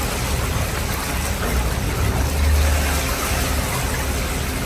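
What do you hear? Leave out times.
Wind buffeting the microphone.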